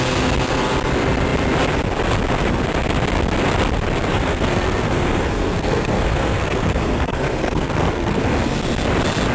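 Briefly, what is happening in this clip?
Steady, loud wind rush on the microphone at road speed over small two-wheeler engines running.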